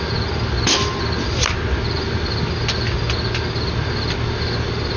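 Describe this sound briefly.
Benjamin Marauder .25 pre-charged pneumatic air rifle firing one shot at the laptop target.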